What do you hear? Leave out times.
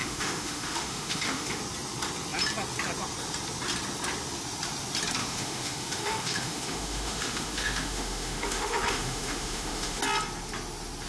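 Cellophane box-overwrapping machine running, a steady mechanical clatter of many quick clicks and clacks from its feeding and folding mechanism.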